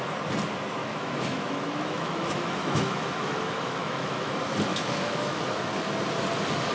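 R62A subway car running on elevated track: a steady rumble of wheels on rails, with a few sharp clacks over rail joints and a faint whine rising in pitch.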